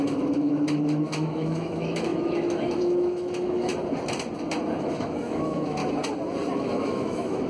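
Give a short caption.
Alstom Aptis battery-electric bus heard from inside the cabin while driving.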